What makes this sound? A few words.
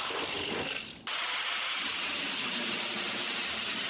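angle grinder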